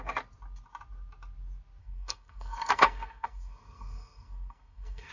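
Light clicks and taps of a circuit board being handled and set into a plastic enclosure, with a louder cluster of clicks about two and a half seconds in.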